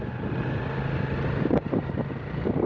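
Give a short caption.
A motorcycle's engine running while riding, with wind buffeting the microphone.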